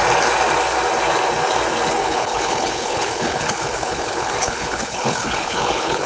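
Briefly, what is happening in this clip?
Caramel syrup of melted sugar and water bubbling in a pot on a gas burner while a wooden spoon stirs it, with a steady hiss.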